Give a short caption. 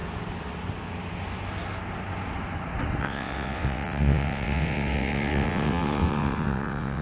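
A car driving along a highway, heard from inside: steady road and engine noise with some wind.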